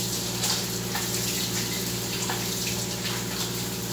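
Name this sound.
water tap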